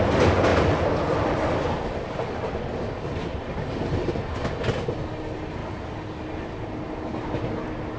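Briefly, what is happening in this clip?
Passenger express train heard from on board while running at speed: steady wheel-and-rail running noise with the clickety-clack of wheels over rail joints.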